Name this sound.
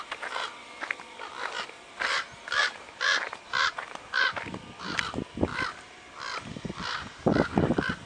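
footsteps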